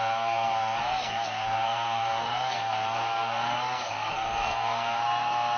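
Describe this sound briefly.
Two-stroke chainsaws cutting into a heavy wooden beam together, their engine pitch wavering up and down as they bog and recover under load.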